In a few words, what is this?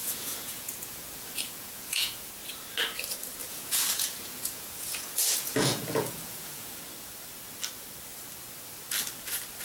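clicking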